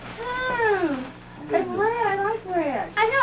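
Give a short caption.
A cat meowing repeatedly: four or five long, drawn-out meows that arch and waver in pitch.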